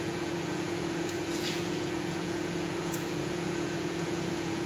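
Steady hum of a running kitchen appliance, with a few faint scrapes and clinks of a spoon scooping cooked chicken from a wok into a ceramic bowl.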